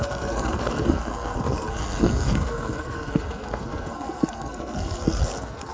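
Sur-Ron Ultra Bee electric dirt bike riding over a dirt trail: a thin motor whine that rises slightly, then sinks and fades about halfway through as the bike slows, over a low rumble of wind and tyres with scattered knocks from the rough ground.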